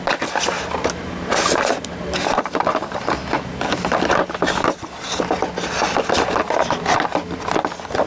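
Hands handling and turning a small cardboard box, with irregular rubbing, scraping and tapping of the card. Near the end, the box's perforated cardboard tab is torn open.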